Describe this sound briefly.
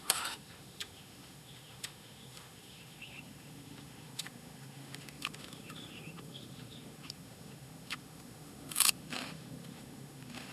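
A person eating noodles from a metal camping pot: a metal fork-spoon clicks and scrapes against the pot now and then, with chewing between, over a steady low background noise.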